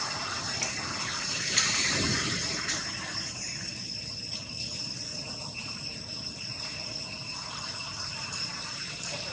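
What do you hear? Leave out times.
Steady high-pitched drone of crickets or cicadas.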